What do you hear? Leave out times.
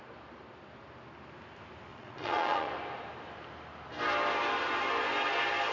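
Norfolk Southern SD70ACe diesel locomotive's multi-chime air horn, blown in the grade-crossing pattern as the freight train approaches.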